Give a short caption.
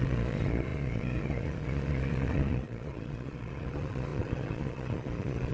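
Four-wheeler ATV engine running steadily while riding.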